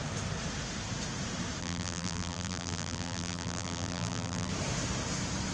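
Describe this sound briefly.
Steady outdoor road-traffic noise, with a low hum and several swells as vehicles pass.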